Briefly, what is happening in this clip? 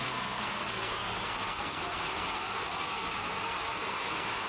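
Diesel engine of an old Mercedes-Benz truck running steadily as it pulls away carrying a huge boulder, with a dense, even hiss over the engine note.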